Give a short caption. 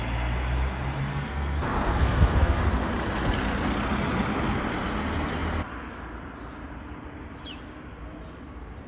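Outdoor street ambience.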